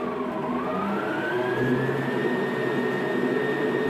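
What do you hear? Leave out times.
Klarstein stand mixer's blender attachment switched on and blending spinach, oats and water into a green crepe batter.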